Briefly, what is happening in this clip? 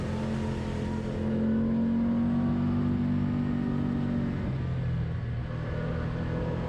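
Side-by-side off-road vehicle's engine running while driving along a dirt track, the revs rising and falling with a low steady drone.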